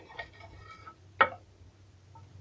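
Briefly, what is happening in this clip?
Knife and hands working raw chicken on a granite counter.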